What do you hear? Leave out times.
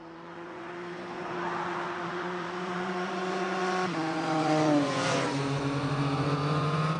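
Motorcycle engines running as the bikes ride past, each pass rising in level and dropping in pitch.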